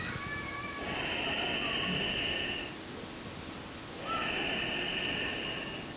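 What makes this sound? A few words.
breathing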